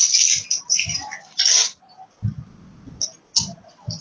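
Handling noise from an object held close to a headset microphone: rustling at the start, one loud, sharp crackle a bit under two seconds in, then a few faint clicks.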